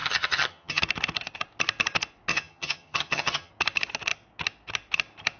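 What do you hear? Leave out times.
Typing on a Royal Kludge RK61 60% mechanical keyboard.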